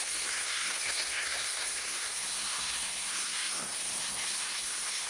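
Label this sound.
hiss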